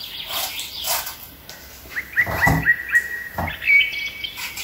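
A bird chirps a quick run of short, repeated notes about halfway through, then a few higher notes, over faint scraping strokes of a knife peeling an apple.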